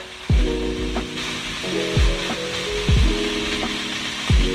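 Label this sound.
frying food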